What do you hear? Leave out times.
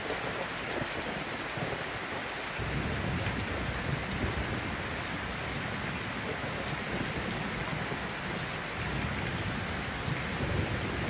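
Steady noise like heavy rain falling, with a deeper low rumble that swells up several times.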